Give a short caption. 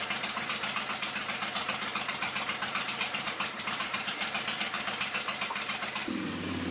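Cruiser motorcycle with long chrome drag pipes idling loudly and steadily, with a fast even pulse.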